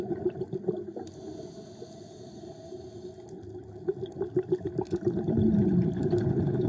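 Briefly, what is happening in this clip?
Scuba regulator breathing heard underwater: short hissing inhalations alternate with longer rushing, gurgling swells of exhaled bubbles, a few breaths in all.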